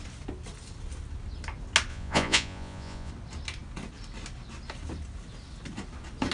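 Hands working potting soil, roots and plastic pots: quiet rustling with a few sharp crackles and clicks, two about two to two and a half seconds in and two more near the end.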